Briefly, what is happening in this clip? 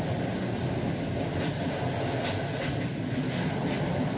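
Regional passenger train running along the track, heard from inside the carriage: a steady rumble of wheels on rails.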